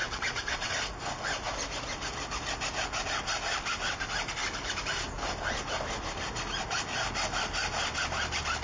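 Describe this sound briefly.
Tyre cleaner going onto a car tyre from a hand pump sprayer: a quick run of clicks.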